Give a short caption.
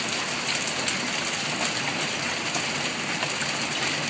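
Rain falling, with scattered sharp drop hits, growing steadily heavier over the stretch.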